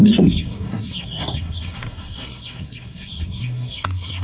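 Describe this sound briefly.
A brood of young KUB chickens peeping constantly in high, rapid chirps.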